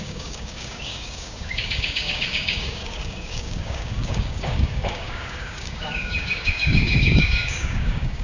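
Garden ambience with wind rumbling on the microphone and a bird trilling twice in short, rapid runs, about one and a half seconds in and again near the end.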